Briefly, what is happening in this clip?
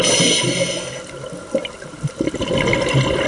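Scuba diver's breathing heard underwater through the camera housing.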